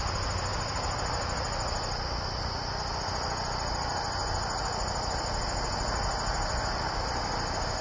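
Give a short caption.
Evening chorus of crickets and other insects: a steady, unbroken high-pitched trilling.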